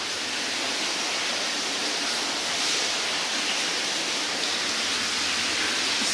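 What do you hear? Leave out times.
A steady, even hiss of background noise.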